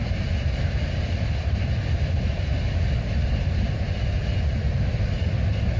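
Steady wind rumble buffeting the microphone, with the static of a Necrophonic ghost-box phone app, run with echo, reverb and white noise, playing faintly underneath.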